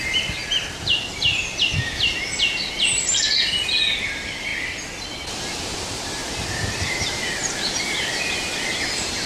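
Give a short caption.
Several songbirds chirping and singing over a steady outdoor hiss.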